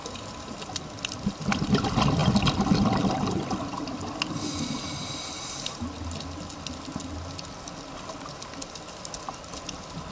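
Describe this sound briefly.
Scuba diver's regulator breathing heard underwater.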